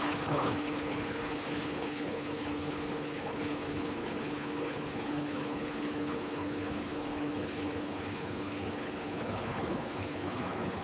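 Diesel common-rail test bench driving a rebuilt Delphi high-pressure fuel pump (33100-4A700, for the Hyundai/Kia D4CB engine): a steady mechanical hum with a steady whine running through it.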